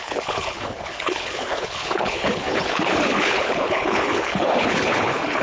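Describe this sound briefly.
A horse wading through a shallow river, its legs splashing through the water with each stride.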